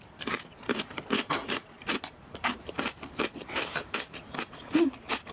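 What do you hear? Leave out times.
Close-miked chewing and mouth sounds of eating kimchi and ramen noodles: a dense, irregular run of wet clicks and smacks.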